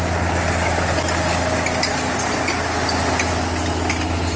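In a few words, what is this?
vehicle engine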